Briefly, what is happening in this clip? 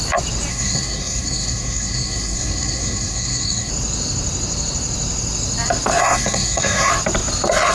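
A knife slicing roasted peppers into strips on a wooden cutting board.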